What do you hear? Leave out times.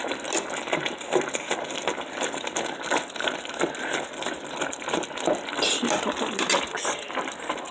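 Spatula scraping and knocking against a stainless steel pot while breaking up raw ground beef and onion.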